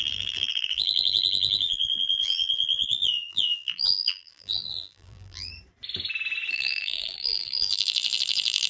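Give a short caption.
Domestic canaries singing, high-pitched: long rolling trills and fast runs of repeated notes with gliding phrases between them.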